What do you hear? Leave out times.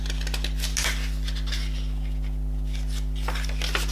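Paper lyric booklet of a CD being unfolded and its pages turned by hand: soft rustling broken by crisp paper snaps.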